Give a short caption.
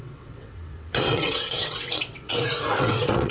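A metal spatula scraping and stirring in a metal kadai with hot oil, in short irregular bursts.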